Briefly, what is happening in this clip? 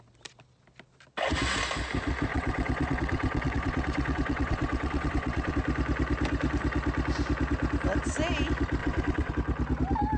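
Quad bike engine started.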